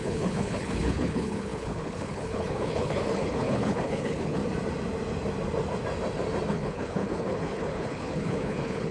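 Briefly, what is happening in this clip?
CSX mixed freight train's cars rolling past at speed: steady rumble and clatter of steel wheels on the rails.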